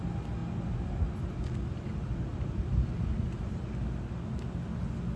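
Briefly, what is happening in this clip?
Steady low rumble of an NJ Transit Arrow III electric multiple-unit railcar standing at the platform.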